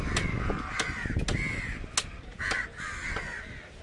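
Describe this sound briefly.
Crows cawing over and over, mixed with sharp knocks of a heavy knife chopping fish on a wooden block.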